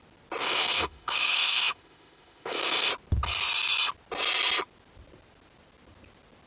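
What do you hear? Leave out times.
Barn owl chicks giving their begging hiss calls.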